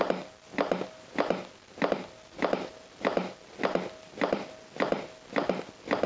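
Adult CPR training manikin clicking under steady chest compressions, a quick double click with each push, at about 100 compressions a minute.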